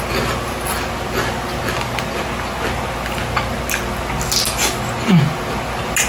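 Close-up mouth sounds of biting into and chewing a crisp cucumber slice, with small scattered wet clicks and crunches. Just after five seconds comes a brief low falling sound, the loudest moment, followed by a sharp click.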